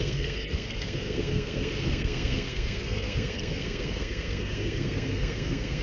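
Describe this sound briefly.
Steady wind noise on the microphone over the open sea, with water rushing along a fishing boat's hull and the boat's low rumble underneath.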